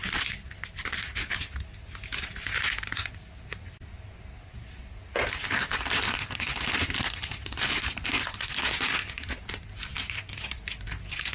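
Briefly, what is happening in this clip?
Paper and foil wrappers of individually packed tea bags crinkling and rustling in bursts as they are shuffled through by hand.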